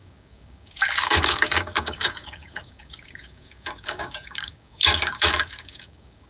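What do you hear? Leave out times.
Short clicks and clinks of small hard objects being handled, in a few groups.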